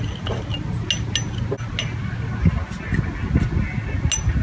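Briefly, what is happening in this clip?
Metal rod and funnel clinking against a small round sand-art glass bottle: a scattered string of light taps, each ringing at the same high pitch.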